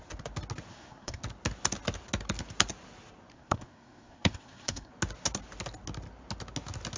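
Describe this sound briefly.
Typing on a laptop keyboard.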